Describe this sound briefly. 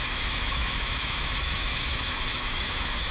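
Go-kart running at speed on track, heard onboard as steady engine and wind noise on the microphone.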